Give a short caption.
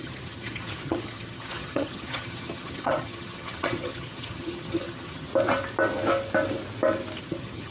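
Boiled red amaranth leaves poured into a hot frying pan of prawns in butter, sizzling steadily.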